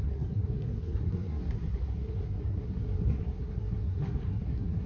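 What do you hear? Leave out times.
Steady low rumble inside the cabin of an Airbus A320neo rolling along the runway after touchdown, from its engines and wheels.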